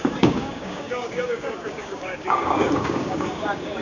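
A single sharp crash of bowling pins being struck about half a second in, then the murmur of voices across the alley.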